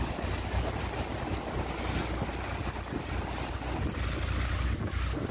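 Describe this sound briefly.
Heavy wind buffeting the microphone aboard a Sea Ray 560 Sedan Bridge motor yacht running across open water, with the boat's engine and water noise underneath as a steady low rumble.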